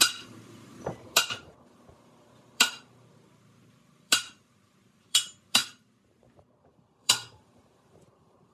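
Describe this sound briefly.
Hammer blows on a steel truck bogie bracket as it is driven onto its shaft tube.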